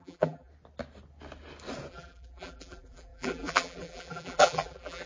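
A small knife blade slicing through the packing tape along the seam of a cardboard box: faint handling at first, then a run of scraping, crackling strokes from about halfway on.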